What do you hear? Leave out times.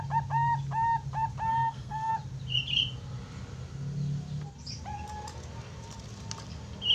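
Young Bangkok-strain zebra dove (perkutut) singing: a quick run of deep, bass-heavy cooing notes.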